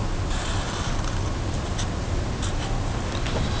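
A marker drawing on paper: faint scratchy strokes as a line and arrowheads are drawn, over a steady low hum.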